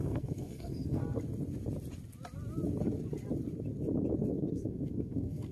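A carabao pulling a sled loaded with rice sacks through muddy rice stubble: its hooves and the dragging sled make an uneven, continuous scraping noise.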